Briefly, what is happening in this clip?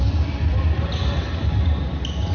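Volleyball rally on a gym court, over the steady low hum of the hall and background voices.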